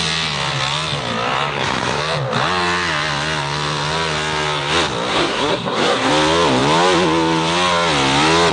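Dirt bike engine revving hard under load on a steep hill climb, its pitch surging up and down again and again as the throttle is worked. The sound cuts off suddenly near the end.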